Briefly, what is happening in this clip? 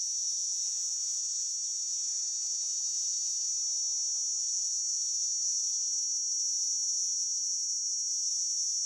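Cicada singing: a continuous, steady, high-pitched buzz that holds at an even level without a break.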